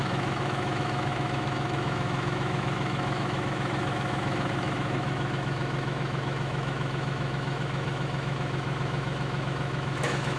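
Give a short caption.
John Deere 5075E tractor's diesel engine idling steadily.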